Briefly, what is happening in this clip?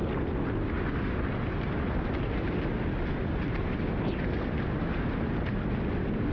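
Strong wind buffeting an action camera's microphone on a Hobie 16 catamaran under sail: a loud, steady rumbling rush.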